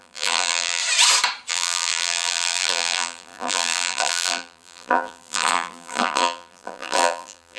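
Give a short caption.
Clicks, knocks and plastic clatter as the clear plastic lower blade guard and its return spring are worked back onto a Makita LS1013 sliding compound miter saw's blade housing.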